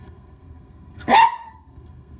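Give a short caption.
A dog and a puppy play-fighting on a hardwood floor.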